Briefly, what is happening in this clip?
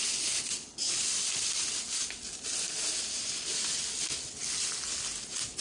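Clear plastic bag wrapped around a new sewing machine being pulled off and crumpled by hand.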